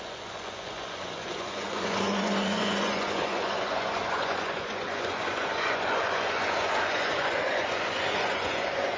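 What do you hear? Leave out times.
Hornby OO gauge model Class 67 locomotive and its coaches running on the track.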